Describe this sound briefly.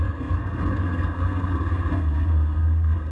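A race-built LSX V8 in a drag-prepped Camaro fires up and settles into a loud, choppy idle as it pulls slowly forward. It is heard from inside the stripped cabin.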